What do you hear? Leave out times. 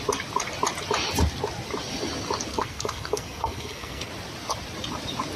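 Fox lapping raw egg from an enamel bowl.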